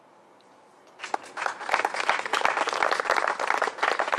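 Audience applauding, starting suddenly about a second in. The claps are dense but still heard as separate hand claps.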